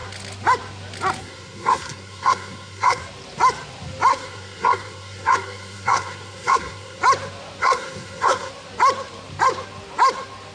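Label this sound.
dog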